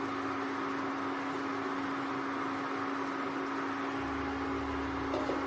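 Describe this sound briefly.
Induction cooktop running with a steady electrical hum and cooling-fan whir.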